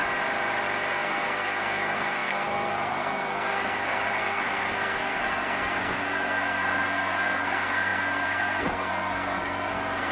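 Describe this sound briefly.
Engine of a motorboat running steadily under way, with a constant hum and water noise.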